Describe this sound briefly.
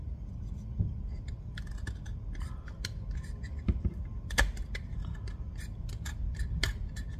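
A dozen or so sharp, irregularly spaced clicks and snaps from a Leatherman multitool being worked by hand.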